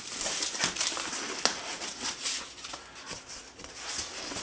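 Cardboard box flaps being folded open and a packing sheet lifted out: irregular rustling and scraping of cardboard with many short clicks and taps.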